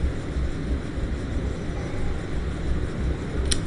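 Low steady background rumble, then near the end two sharp clicks in quick succession: snooker balls striking, cue on cue ball and cue ball on object ball.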